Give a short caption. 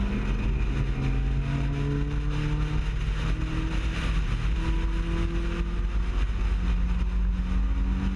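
Mazda Miata race car's four-cylinder engine heard on board at racing speed, pulling hard and rising in pitch through the gears with a short break at each upshift.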